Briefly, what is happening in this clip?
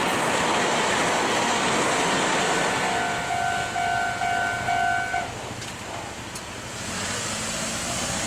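A Meitetsu 2200-series limited express coupled to a 3150-series set runs through a level crossing.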